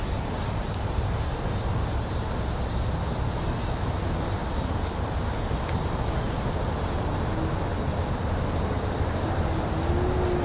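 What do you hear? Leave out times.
Steady, high-pitched chorus of insects shrilling without a break, over a low rumble.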